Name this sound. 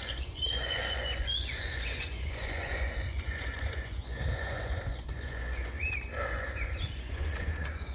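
footsteps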